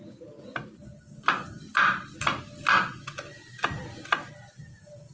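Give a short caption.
Kitchen knife chopping garlic on a wooden cutting board.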